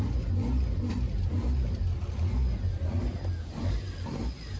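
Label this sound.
car engine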